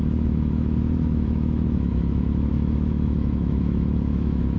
Sound effects > Other mechanisms, engines, machines
Description (Motorcycle) "Motorcycle Idling: distinctive clicking of desmodromic valves, moving pistons, rhythmic thumping exhaust. High-detail engine textures recorded from close proximity. Captured with a GoPro Hero 4 on the track at Alastaro. The motorcycle recorded was a Ducati Supersport 2019."